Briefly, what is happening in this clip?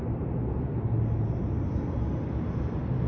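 Jet engine rumble of a Boeing 787-9 airliner overhead, growing steadily louder as it nears.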